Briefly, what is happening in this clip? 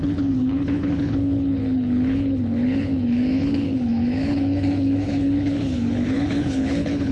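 Car doing a burnout in circles: the engine is held at high revs, its pitch wavering slightly up and down, over the noise of spinning, squealing tires.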